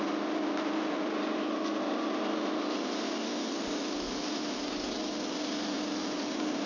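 Concrete mixer's engine running steadily, a continuous drone that holds one pitch throughout.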